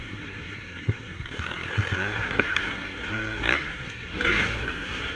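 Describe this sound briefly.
Dirt bike engine revving up and dropping off again and again as it is ridden over a motocross track, heard from a helmet camera with wind rush over the microphone. Short sharp knocks and clatter from the bike and the rough ground come through now and then.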